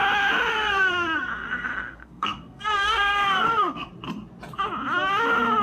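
Newborn baby crying: three long wails, each starting high and falling in pitch, with short gasping breaths between them.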